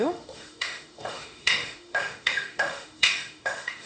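Wooden spatula stirring and scraping dry mustard seeds and lentils (urad and chana dal) around a metal pan, in quick repeated strokes about two or three a second.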